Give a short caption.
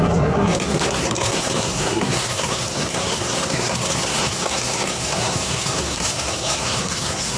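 Twin-shaft shredder running, its hooked cutter discs grinding scrap metal and wire in a continuous crunching, rattling noise.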